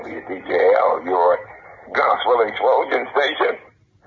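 Speech: a man talking in short phrases, with a brief pause about halfway through.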